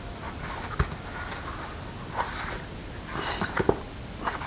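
Orange plastic pit bike front fender with a plastic-welded repair, rubbed and flexed by hand. There is a sharp knock about a second in and a cluster of clicks and creaks near the end.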